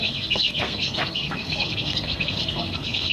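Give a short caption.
A brood of baby chicks peeping nonstop: a dense chorus of short, high peeps, each falling in pitch, overlapping one another.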